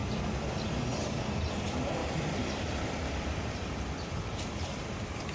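Steady low outdoor rumble, with a few faint clicks, and a brief louder rustle of dry leaf litter near the end as a kitten scrambles through it.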